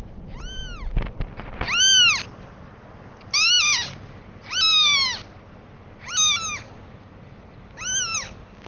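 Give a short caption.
Newborn kitten mewing.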